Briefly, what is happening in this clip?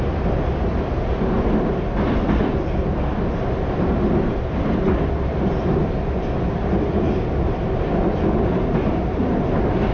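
Moskva-2020 metro train running at speed through a tunnel, heard from inside the car: a steady deep rumble of wheels on rail and running gear, with occasional short clicks.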